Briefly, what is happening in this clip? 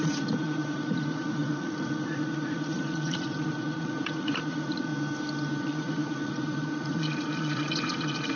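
Grated coconut squeezed by hand and the coconut milk poured through a plastic strainer into a pot, with faint dripping and pouring over a steady background hum and a few light clicks of bowls.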